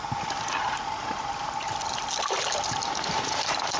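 Water splashing and trickling in a run of short, sharp splashes that thicken in the second half, the loudest about two and a half seconds in: a hooked crucian carp being brought to the surface beside the boat.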